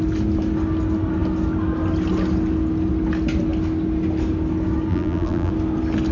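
Steady low drone of moored-boat machinery, such as a yacht's generator, with one constant hum-like tone over a low rumble and a few faint clicks.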